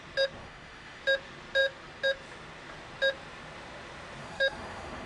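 ATM keypad beeping as a withdrawal amount is keyed in. Six short beeps, all on one pitch and at uneven intervals, each confirming a key press, over a steady background hiss.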